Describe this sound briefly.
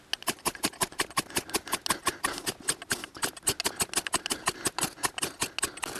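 Knife spine scraped rapidly down a ferrocerium rod to strike sparks into wood shavings.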